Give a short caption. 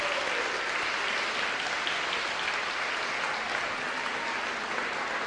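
A roomful of wedding guests applauding steadily.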